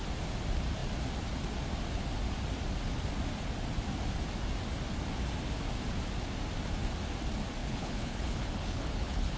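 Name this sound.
waterfall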